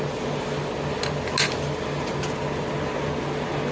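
A single sharp click of a wall socket switch being switched on, about one and a half seconds in, with a fainter tick just before it. A steady low hum runs underneath.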